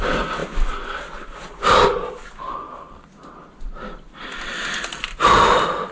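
A man breathing hard as he crawls through a tight tunnel, with two loud, huffing breaths: one about two seconds in and another near the end.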